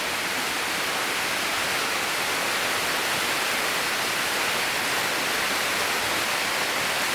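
Waterfall rushing over rock: a steady, loud, unbroken rush of falling water.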